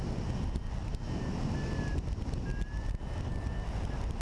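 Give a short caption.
Wind buffeting the microphone of a camera in paragliding flight: a loud, steady, low rumble. A faint high tone comes and goes over it, sliding up or down in pitch now and then.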